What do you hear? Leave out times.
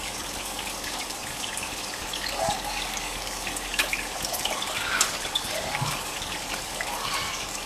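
Aquarium water trickling and dripping steadily, with many small scattered drips over a faint steady hum.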